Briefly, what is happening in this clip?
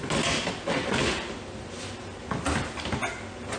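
A new plastic windshield cowl for a VW Golf mk4 being pressed and worked into place along the base of the windshield.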